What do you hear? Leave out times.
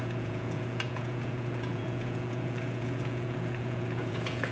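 Hairtail fish pan-frying in oil in a lidded frying pan, sizzling and crackling.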